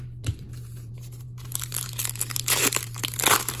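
Silver foil wrapper of a hockey card pack being torn open and crinkled. After a few light taps, a dense crackle fills the last two seconds or so.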